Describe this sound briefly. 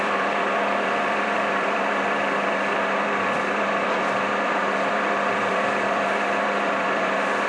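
Vertical milling machine running steadily as its face cutter takes a light finishing pass across an aluminium diesel cylinder head, with the spindle at 350 rpm.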